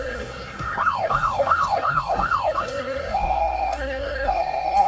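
Emergency vehicle siren cycling through its modes: a slow falling wail, then about five quick falling yelps, then a high-low two-tone with each note lasting about half a second. A steady low beat runs underneath.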